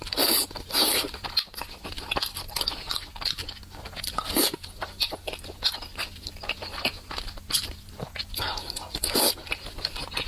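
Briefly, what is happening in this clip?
Close-miked chewing and mouth sounds of someone eating noodle soup: irregular smacks and clicks.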